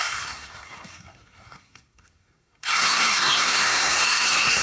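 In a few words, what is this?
chainsaw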